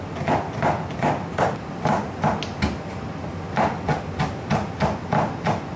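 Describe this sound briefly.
Kitchen knife chopping chocolate discs into shavings on a plastic cutting board.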